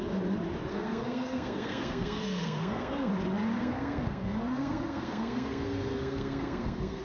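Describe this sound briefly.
Formula Drift cars on a drift run: the engines rev up and down over and over.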